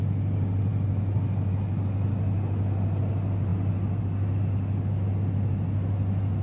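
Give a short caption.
Steady low machine hum, unchanging throughout, with faint outdoor background noise above it.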